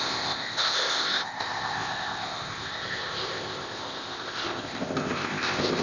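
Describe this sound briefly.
Farmtrac 60 tractor's three-cylinder diesel engine running hard under throttle as the tractor is reared up onto its rear wheels in a wheelie stunt.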